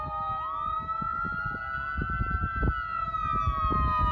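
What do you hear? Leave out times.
Emergency sirens wailing, rising and falling, from an ambulance and a fire ladder truck responding to a call.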